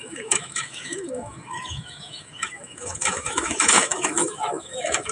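Domestic pigeons cooing softly in a coop, with a sharp click and a short rattle about three and a half seconds in as the coop's wooden, wire-mesh door is worked open.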